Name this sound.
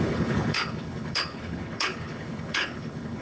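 hand tools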